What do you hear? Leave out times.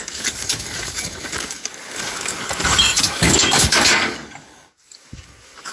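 Shards of broken ceramic crockery and glass clinking, scraping and clattering as they are moved about by hand in a dumpster, in irregular bursts with short pauses.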